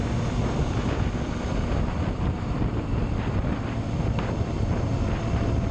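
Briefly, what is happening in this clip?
Yamaha Fazer motorcycle engine running at a steady cruise with wind noise over the microphone.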